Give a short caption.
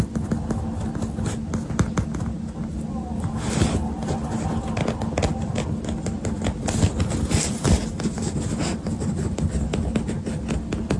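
Pen writing on a greeting card: faint scratching strokes and small ticks as a message is signed, over a low steady hum.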